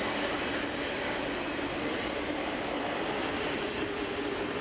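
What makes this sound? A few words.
freight train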